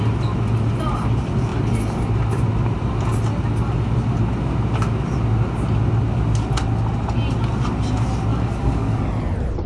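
Yamanote Line train running, heard from inside the carriage: a steady low rumble with scattered short clicks and rattles.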